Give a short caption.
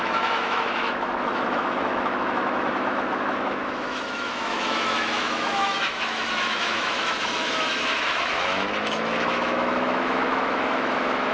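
Sawmill machinery running and sawing wood: a steady mechanical drone with a high saw whine. The pitch drops and climbs back several times as the load on the saw changes.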